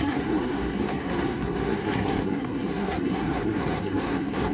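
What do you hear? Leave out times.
Wood lathe running with a steady hum while a hand-held turning tool cuts into a spinning oak handle blank: a continuous rasping cut as shavings peel off, turning down the tang end of a trowel handle.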